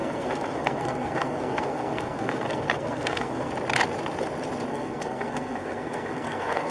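A car driving along a road, heard from inside the cabin as a steady rush of tyre and engine noise. Scattered faint clicks run through it, with a louder tick about three and a half seconds in.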